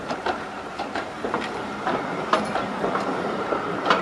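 Railway passenger coaches rolling past, their wheels giving irregular sharp clicks and knocks over the track, over a steady thin ringing tone.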